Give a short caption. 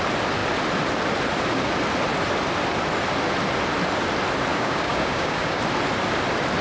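Rocky river flowing over and around boulders: a steady, even rush of water.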